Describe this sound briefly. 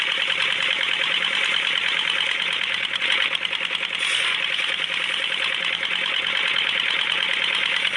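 A small motor running steadily, with a fast, even rattle.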